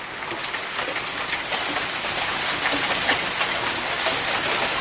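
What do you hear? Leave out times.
Heavy rain and hail pelting the ground: a dense steady hiss with many sharp ticks of hailstones striking.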